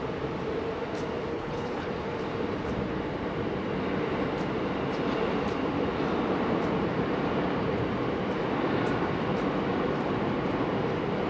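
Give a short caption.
Rumble of a large vehicle passing nearby.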